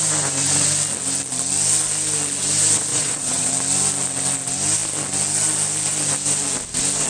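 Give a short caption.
Kawasaki TJ45 two-stroke brush cutter running at high throttle as it cuts thick overgrown grass, its engine note wavering up and down as the load on the cutting head changes, over a steady high hiss.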